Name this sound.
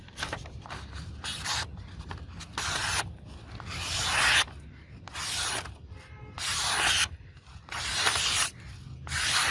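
knife cutting paper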